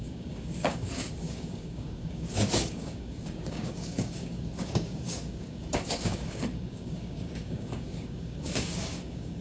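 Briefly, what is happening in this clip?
Husky puppy chewing and tearing at a cardboard box: scattered bursts of cardboard scraping and ripping, over a steady low hum.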